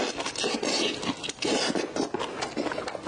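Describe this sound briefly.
Close-miked biting and chewing of a Korean-style rice-filled blood sausage (sundae) dipped in chili oil, heard as a dense run of small mouth clicks without a break.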